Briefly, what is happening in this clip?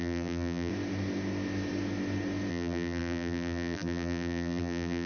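Steady machine hum with a faint high whine, like a fan or air conditioner running in a small room.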